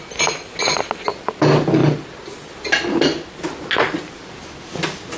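Scattered light clinks and knocks of dishes and cutlery being handled, coming irregularly with no steady rhythm.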